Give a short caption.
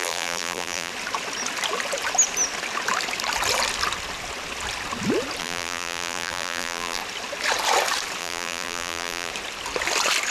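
Water trickling and splashing.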